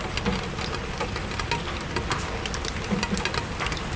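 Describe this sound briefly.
Soft rain, with single drops tapping irregularly on window glass and an empty bucket, over a steady low hum of distant city traffic.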